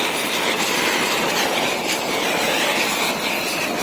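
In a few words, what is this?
gas torch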